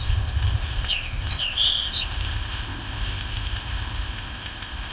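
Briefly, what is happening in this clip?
Bacon and black pudding sizzling in a hinged sandwich-toaster pan on a gas camping stove, over a low rumble.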